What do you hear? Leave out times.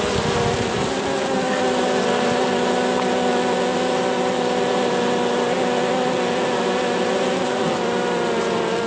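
Honey bees buzzing at a hive entrance: a steady hum of many wingbeats, several pitches that drift and overlap.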